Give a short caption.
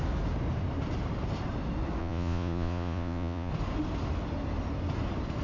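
A freight train's autorack cars rolling past: a steady loud rumble of steel wheels on rail with a clickety-clack of wheels over the rail joints.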